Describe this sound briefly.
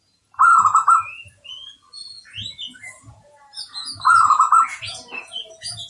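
Zebra dove (perkutut) cooing.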